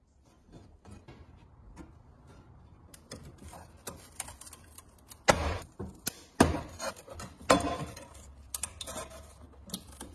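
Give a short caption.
Scraping, clinking and knocking of a metal tool against rusty iron parts of an antique stove as they are pried and worked loose, in a series of separate strokes and sharp knocks.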